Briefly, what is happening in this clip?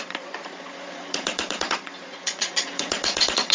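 Wooden mallet striking a chisel to chop a mortise in wood.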